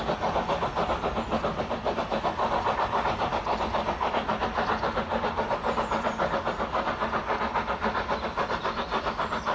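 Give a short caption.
Steam locomotive Douglas and its train running away along the line, the sound fading steadily into the distance.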